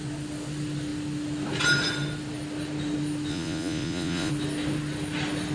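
Plate rolling machine's electric drive running with a steady hum, with a brief higher-pitched metallic sound about one and a half seconds in.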